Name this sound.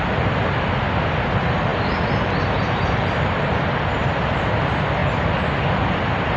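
ambience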